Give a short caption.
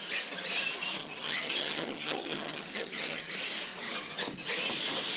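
Brushed electric motors and gearboxes of two RC Clod Buster-type monster trucks whining as they race, the pitch rising and falling as the trucks speed up and slow.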